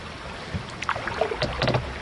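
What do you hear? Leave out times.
Wenonah canoe on the move down a creek.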